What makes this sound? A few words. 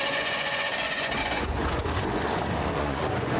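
truck engine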